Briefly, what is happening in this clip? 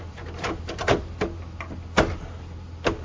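Plastic dash bezel of a Chevy Silverado being pressed back on and its clips snapped into place.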